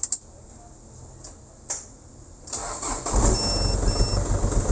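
A Hino Dyna truck's diesel engine, running with its air filter removed, is cranked and catches about three seconds in, then settles into a steady idle. A couple of clicks come before it, and two short beeps sound just after it starts.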